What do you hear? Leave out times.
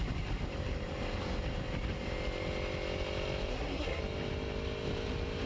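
Kawasaki Ninja 250R's parallel-twin engine running at a steady highway cruise, its pitch drifting slowly down and back up, under heavy wind rumble on the bike-mounted microphone.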